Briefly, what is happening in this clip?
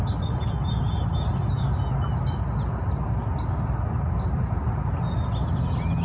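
Wild birds calling and chirping at dawn, with a few quick pulsed trills, over a steady low rumble.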